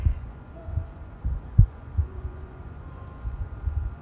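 Low, soft thumps at irregular intervals, the sharpest a little under two seconds in, over a faint steady hum.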